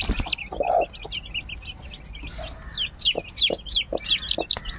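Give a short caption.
Young chickens peeping: a dense, continuous stream of short high cheeps.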